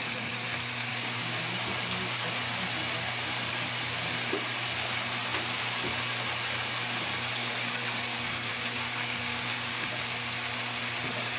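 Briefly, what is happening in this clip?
Aluminium stovetop pressure cooker at pressure, hissing steadily as steam vents.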